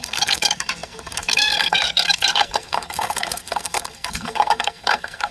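Blue plastic protective tape being peeled and pulled off a glass refrigerator shelf, with a rapid, irregular crackling and crinkling.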